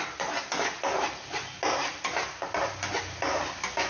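Spatula scraping and stirring a tamarind-and-garlic sauce in a nonstick frying pan as it sizzles, about three strokes a second.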